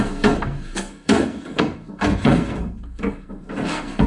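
Metal window regulator clanking and scraping against the sheet-metal inside of a 1970 Datsun 521 truck door as it is worked into place by hand: a string of irregular knocks, the sharpest a little over a second in.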